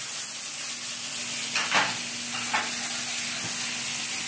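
Steak sizzling in a frying pan on a gas burner: a steady hiss, broken by two short knocks about two seconds in.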